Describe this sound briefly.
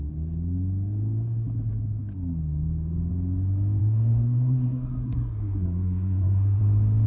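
2017 Honda Civic Si's turbocharged 1.5-litre four-cylinder, breathing through a PRL Cobra cold air intake, accelerating through the gears from a crawl, heard from inside the cabin.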